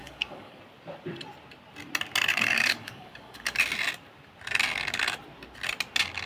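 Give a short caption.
Metal blade scraping along a slate pencil in short, repeated strokes, shaving off its stained outer surface, with brief pauses between runs of strokes.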